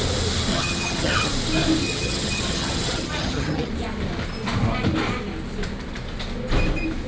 八德郵局, Bade Dist., Taoyuan City - at Post Office
at Post Office
Binaural recordings, Sony PCM D100+ Soundman OKM II
Bade District, 建國路20號, 5 March 2018